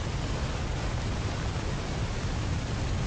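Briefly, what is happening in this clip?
Steady rushing noise, heaviest in the low end, with no distinct sounds in it; the elephants themselves are not heard.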